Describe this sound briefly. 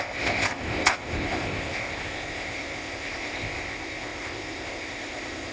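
Sharp knocks like hammer blows over a steady machine hum.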